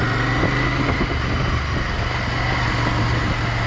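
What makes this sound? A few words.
motorcycle engine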